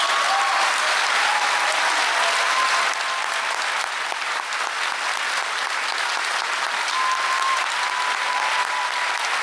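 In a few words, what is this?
applause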